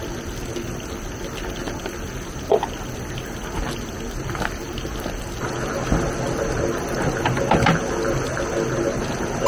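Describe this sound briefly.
Shredded plant material being scooped by hand and dropped into a plastic bucket: scattered soft rustles and patters with a few sharper knocks.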